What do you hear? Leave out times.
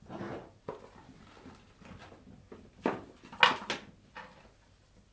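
Kitchen prep handling sounds: a frying pan on a glass induction hob, chopped onion going into the pan, and utensils and a cutting board being handled.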